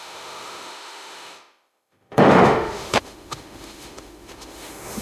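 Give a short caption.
Hard wooden knocks and thunks of laminate flooring planks being handled and knocked.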